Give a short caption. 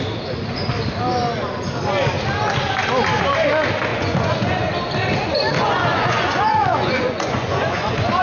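A basketball bouncing on a hardwood court in a large gym, struck again and again, with indistinct shouts and chatter from players and spectators throughout.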